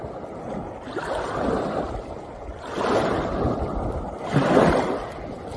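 Small waves washing in over a pebble beach, the wash swelling and fading three times, about every one and a half seconds.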